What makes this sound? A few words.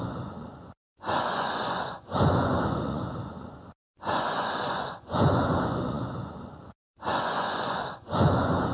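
breathing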